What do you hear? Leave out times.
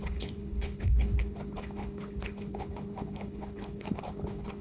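A pet rabbit chewing fresh lettuce and parsley: fast, fine crunching clicks, under a steady low hum.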